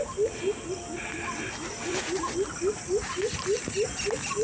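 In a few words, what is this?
animal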